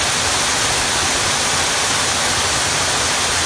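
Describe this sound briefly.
Steady splashing rush of a narrow waterfall pouring down a rock face into a pool.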